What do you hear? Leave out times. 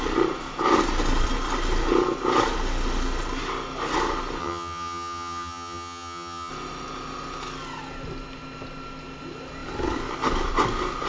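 Sammic vegetable preparation machine running, its motor humming steadily while produce pushed down the feed tube is shredded in uneven bursts.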